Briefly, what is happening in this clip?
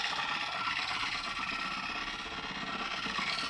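Effects-pedal loop of a ring-modulated phrase chopped into very short grains by Particle and Fabrikat granular pedals.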